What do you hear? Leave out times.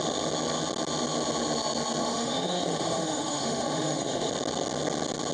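Multirotor drone's electric motors and propellers running in flight, a loud steady drone with several held tones, heard close up from the camera carried on the drone.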